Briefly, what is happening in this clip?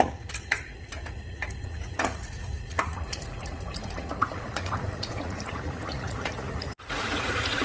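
Boiled potato halves deep-frying in hot oil: steady sizzling and bubbling, with a few sharp clicks of the steel ladle against the pan.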